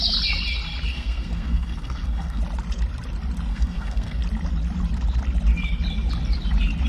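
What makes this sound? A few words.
bird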